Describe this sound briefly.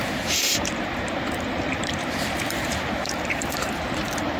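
Sliced sausage frying in a pan on a portable butane camp stove: a faint, steady sizzle with scattered small pops and crackles.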